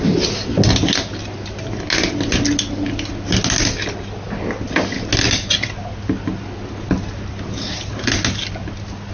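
Large kitchen knife cutting into a whole raw salmon as it is filleted: a handful of short scraping, slicing strokes at irregular intervals.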